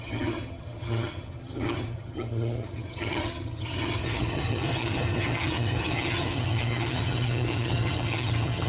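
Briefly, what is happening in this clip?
GE top-loading washing machine starting its spin cycle: a click as the timer knob is set.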